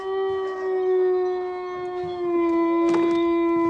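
A dog howling: one long, steady howl held at a single pitch, with a short sharp knock about three seconds in.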